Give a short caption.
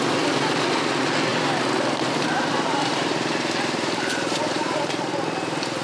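Outdoor ambience.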